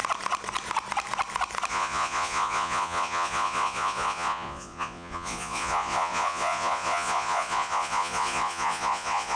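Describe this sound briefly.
A teaspoon beating coffee powder, sugar and hot water in a small metal tumbler, clinking rapidly and evenly against the metal as the mix is whipped towards a dalgona cream.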